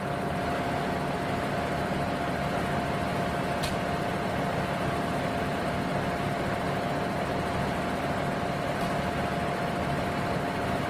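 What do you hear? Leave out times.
Farm tractor diesel engine idling steadily.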